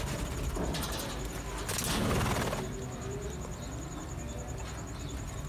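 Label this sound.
budgerigar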